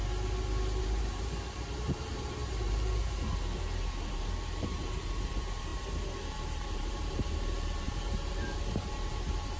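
Fire engine's diesel engine running, heard from inside the cab as the truck pulls out and turns onto the road: a steady low rumble with a few short knocks and rattles.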